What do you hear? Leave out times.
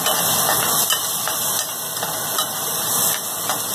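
Chopped onions sizzling in oil in a frying pan on medium heat as a metal spoon stirs them.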